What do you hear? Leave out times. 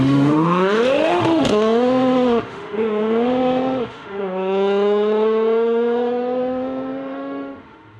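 Nissan GT-R's twin-turbo V6 on an Armytrix exhaust.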